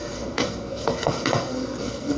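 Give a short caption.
Metal slotted spoon stirring a moist soy-and-vegetable mixture in a plastic bowl, knocking and clicking against the bowl.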